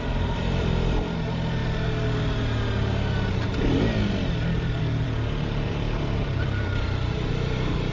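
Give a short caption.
KTM RC 390's single-cylinder engine and exhaust running.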